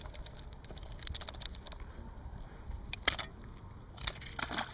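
Small clicks and rattles of hands handling fishing tackle while a hook is worked free of a fish, coming in three short clusters.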